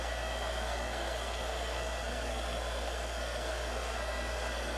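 Electric heat gun running steadily, blowing hot air to warm vinyl wrap so it will stretch.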